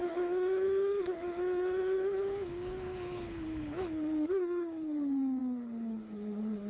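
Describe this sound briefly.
Osella PA21 JRB race car's BMW engine heard onboard.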